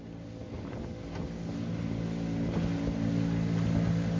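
A boat's motor running steadily, getting louder over the first few seconds, with a low rush of wind and water underneath.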